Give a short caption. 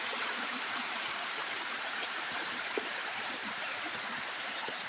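Shallow creek flowing over rocks, a steady rush of water.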